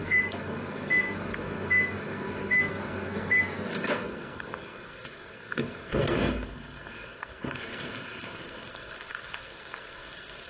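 Panasonic inverter microwave oven running with a steady hum, then beeping five times about a second apart to signal the end of cooking. The hum drops away as the door is released with a click, followed by a loud clunk about six seconds in and a light clatter near the end.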